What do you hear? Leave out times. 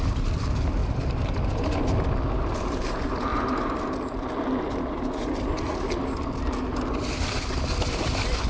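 Mountain bike ridden fast down a dirt trail, heard from a camera mounted on the rider: wind buffeting the microphone in a steady low rumble, tyres rolling over packed dirt and dry leaves, and frequent rattles and knocks as the bike goes over bumps.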